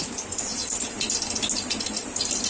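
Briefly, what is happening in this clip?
Cooking oil heating in a kadai, a steady light sizzle full of small irregular crackles and pops as it fries the leftover spice bits in the pan.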